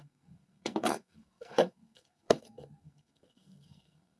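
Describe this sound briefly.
Several sharp knocks and taps of containers being picked up and set down on a plastic tabletop.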